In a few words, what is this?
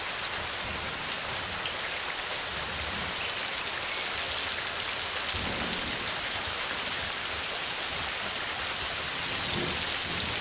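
rain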